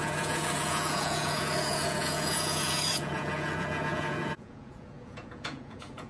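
Bandsaw running with a steady hum while it cuts through a small wooden block, the rasping cut noise lasting about three seconds. The saw sound cuts off suddenly near four and a half seconds in, leaving a few light clicks and knocks.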